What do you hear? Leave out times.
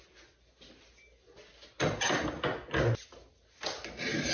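Hand file pushed in repeated rasping strokes across the edge of a steel axe blade clamped in a vise, reprofiling the bevel.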